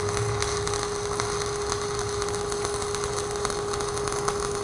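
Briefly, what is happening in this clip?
Stick-welding arc from a 7018 electrode, crackling steadily as the rod burns during a vertical-up cap pass on steel plate, with a steady hum underneath.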